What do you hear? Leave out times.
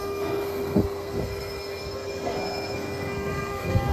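Wood CNC router spindle running with a steady high whine while its bit carves a wooden cylinder turning on the rotary axis.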